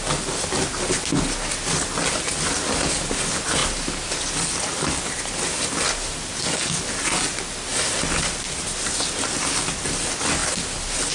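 Hand-kneading of bread dough on a stone countertop: an irregular run of soft pats, squishes and taps as the dough is stretched and pressed, with one louder thump about one and a half seconds in. The sound cuts off just before the end.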